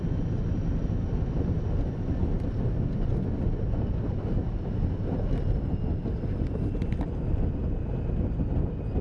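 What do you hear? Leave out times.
A heavy truck's diesel engine running with road noise, heard from inside the cab.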